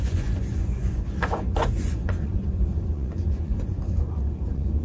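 Light handling noises of plastic chainsaw starter parts on a workbench: a few soft rustles and small clicks about one and a half to two seconds in, over a low steady hum.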